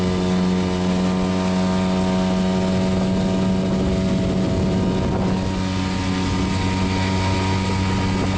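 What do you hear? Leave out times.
Apache 5 hp two-stroke outboard running steadily at speed, driving a small inflatable boat up on the plane, with the rush of water and wind over it. The engine's pitch holds level throughout.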